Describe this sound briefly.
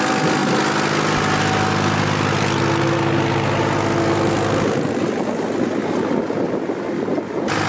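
Tractor diesel engine, the Perkins in an Ursus C-360 3P, running steadily under load while it pulls a seed drill.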